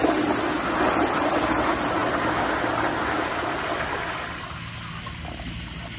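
Sloan Regal flushometer with a 3.5-gallon diaphragm flushing a Kohler Kingston siphon-jet wall-hung toilet at full water pressure. It is a hard rush of water into the bowl, strong enough to splash over the rim. The rush eases off about three and a half to four and a half seconds in.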